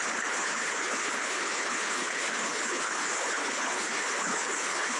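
Shallow stream water running over a gravel riffle: a steady, even rush.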